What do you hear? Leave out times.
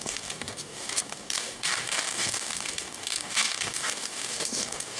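Dry dead pine twigs and branches being snapped off a pine trunk by hand.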